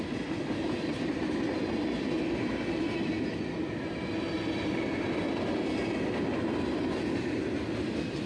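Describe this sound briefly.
A loaded mixed freight train's cars rolling past at close range: steady, loud rumble of steel wheels on the rails as boxcars, covered hoppers and centerbeam lumber flatcars go by.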